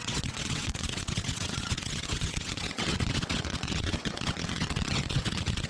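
Ground fireworks going off together: fountains hissing out sparks over a rapid, continuous crackle of pops and small bangs. The popping grows denser and louder from about halfway through.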